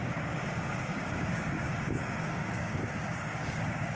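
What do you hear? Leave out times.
Shantui SD16 crawler bulldozer at work, its diesel engine running steadily under load as it pushes earth.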